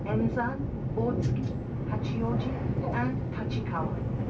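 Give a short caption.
Cabin noise inside a running E353-series limited express electric train: a steady low rumble from the wheels on the rails and the running gear, with people's voices over it.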